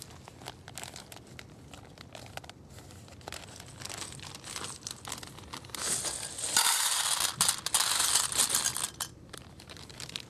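A plastic bag crinkling as it is handled, then dry egg noodles poured from the bag into a metal camping pot: a dense rattling shower of small clicks for about two and a half seconds past the middle, the loudest part.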